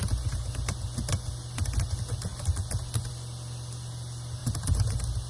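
Typing on a computer keyboard: irregular runs of keystroke clicks as a line of code is entered, over a steady low hum.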